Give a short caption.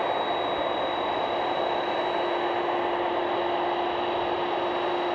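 Boeing 767-300ER's twin turbofan engines running at low taxi power.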